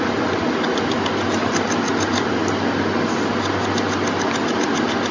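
Small paintbrush dabbing and stroking paint onto a mask, heard as faint, irregular scratchy ticks over a steady low hum, with a soft low thump near the end.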